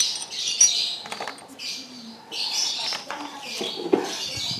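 Small birds chirping in quick bursts, with a few light clicks and taps among them.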